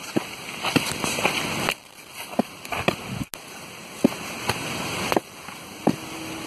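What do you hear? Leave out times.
Machete chopping into the husk of a green coconut to open it.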